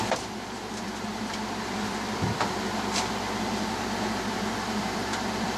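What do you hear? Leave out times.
Knocks and clatter as a seat-locker panel is handled and lifted away.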